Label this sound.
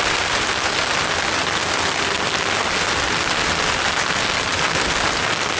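rain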